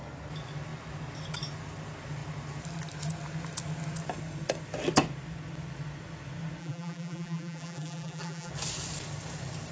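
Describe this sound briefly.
Egg-soaked toast cooking in a nonstick frying pan, with a low steady hum underneath.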